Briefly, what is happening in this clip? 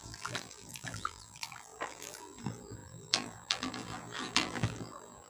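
Crucian carp splashing and slapping at the water's surface, a string of sharp irregular splashes.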